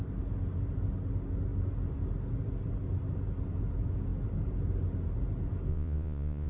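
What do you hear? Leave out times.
Inside the cabin of a VW Tiguan 2.0 TDI, a 140 PS four-cylinder diesel, cruising on the motorway: a steady, low drone of engine, tyre and road noise with a faint steady hum.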